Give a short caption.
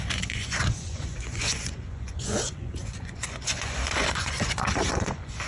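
Pages of a book being turned by hand: paper rustling and flicking in several short bursts.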